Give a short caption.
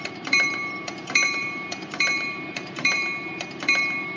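A train's bell ringing steadily.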